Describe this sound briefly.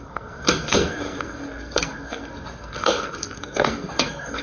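Large metal spoon stirring a pot of browned meat, clanking and scraping against the sides of the aluminium pot. There are a dozen or so sharp, irregular knocks.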